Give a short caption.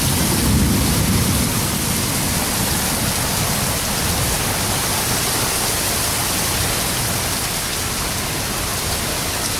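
Heavy rain pouring down steadily in a thunderstorm.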